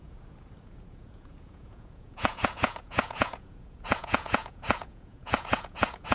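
Airsoft electric gun (M4-type AEG) firing three quick strings of about five sharp shots each, starting about two and a half seconds in.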